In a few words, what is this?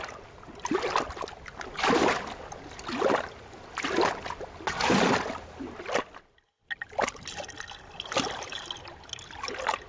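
water splashing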